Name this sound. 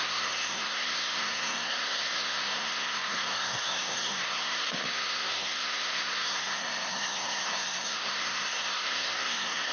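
belt sander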